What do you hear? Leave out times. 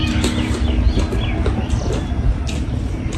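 Two people eating rice and meat curry by hand: fingers squishing and mixing the rice on steel plates.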